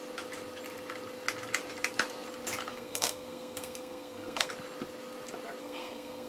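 Irregular light clicks and taps of tools and small parts being handled on a workbench, over a faint steady hum.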